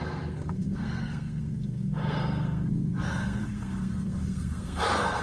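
A hiker breathing hard through the mouth from the exertion of climbing, about one heavy breath a second, the loudest near the end. A faint steady low hum runs underneath.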